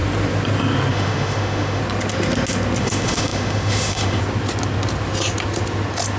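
Fingers handling a trading card in a clear plastic card holder: scattered faint clicks and taps of plastic, the sharpest about two and a half seconds in, over a low steady hum.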